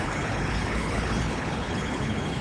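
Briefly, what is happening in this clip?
City street traffic noise.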